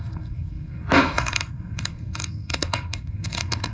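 A paperback book handled and its pages flipped: a sharp snap about a second in, then a quick run of papery flicks as the pages are riffled through.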